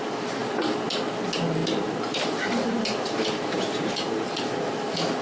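Stylus tapping on a tablet's glass screen while handwriting: irregular light clicks, a few a second, over a faint steady room hum.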